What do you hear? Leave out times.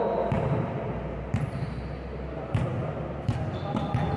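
Volleyballs being hit and bouncing on a gym floor.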